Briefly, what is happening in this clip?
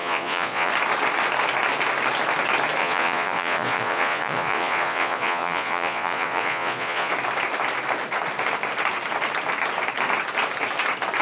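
Audience applauding.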